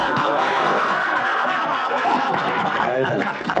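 A group of people laughing hard together, many voices overlapping at once, easing off near the end.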